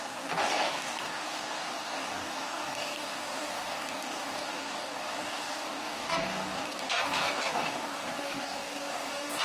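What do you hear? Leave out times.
Komatsu PC200LC-8 excavator's six-cylinder diesel engine running steadily with its hydraulics as the boom and bucket are worked, broken by several short, loud clanks.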